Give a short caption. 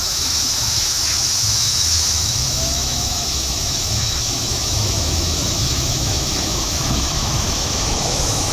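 Rushing water on a high-speed body water slide: a steady hiss over a low rumble.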